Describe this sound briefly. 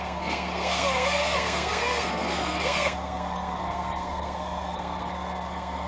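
Small pneumatic right-angle grinder with a sanding disc grinding out a door ding on a steel truck panel, its whine wavering in pitch as it is pressed into the dent. Stretches of hiss come and go over a steady low hum.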